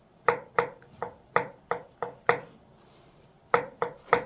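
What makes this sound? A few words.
knocking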